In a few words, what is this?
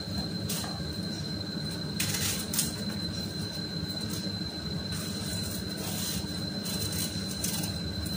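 knife peeling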